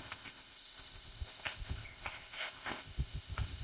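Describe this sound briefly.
Steady, high-pitched drone of insects, with scattered light clicks and knocks beneath it.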